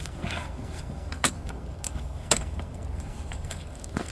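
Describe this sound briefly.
Wrapper of a chocolate-coated halva bar crinkling and rustling as it is unwrapped and handled, with a few sharp cracks.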